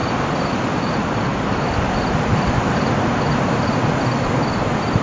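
An insect chirping in an even, high-pitched pulse about twice a second over a steady hiss of outdoor ambience.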